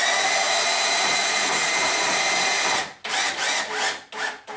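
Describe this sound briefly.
Cordless drill spinning a CNC router's lead screw, driving the carriage along the gantry rails.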